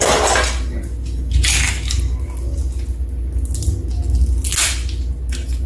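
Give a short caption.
Decks of playing cards and their cardboard game box being handled on a table: scattered taps, knocks and short rustles, about a dozen over the half minute. A faint steady hum runs underneath.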